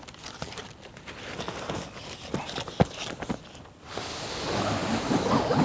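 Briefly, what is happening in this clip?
A cardboard box being opened by hand: scattered light clicks and rustles of the flaps.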